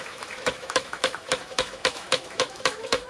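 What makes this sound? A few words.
clapping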